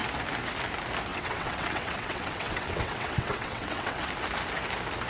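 Steady rain pattering: an even hiss made of many small drop ticks, unchanging throughout.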